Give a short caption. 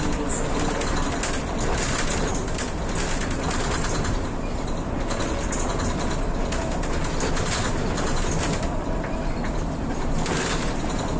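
Mercedes-Benz Citaro O530 city bus heard from inside the passenger cabin while under way.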